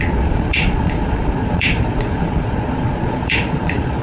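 A lighter's ignition clicking over and over without catching, each loud click followed by a softer one a moment later. The lighter is struggling to light in the cold.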